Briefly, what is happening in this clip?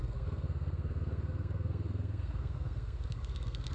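2021 Honda CB500X's 471 cc parallel-twin engine running steadily as the bike is ridden over a rough dirt track.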